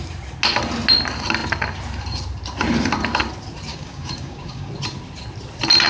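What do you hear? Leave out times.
Metal clinks and short rattles as a camshaft and its timing-chain sprocket are worked loose and lifted from the cylinder head of a Nissan 1.6 engine.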